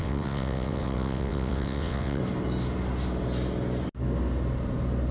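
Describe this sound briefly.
Boat engine running steadily under way.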